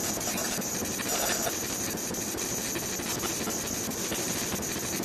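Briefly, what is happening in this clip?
Steady rushing noise with a faint, constant high whine over it.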